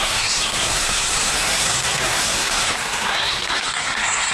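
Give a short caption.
A kitchen knife chops sharply into a wooden cutting board over and over as crucian carp are scored across the body. Later a steady sizzle takes over: potatoes frying in oil in a cast iron skillet over the fire. Small birds chirp faintly throughout.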